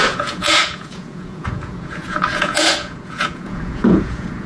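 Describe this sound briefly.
Scattered clicks, clacks and knocks of car parts and tools being handled in an engine bay.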